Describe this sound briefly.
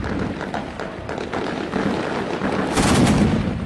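Gunfire: loud single shots and short bursts of automatic fire at irregular intervals, each with an echoing tail.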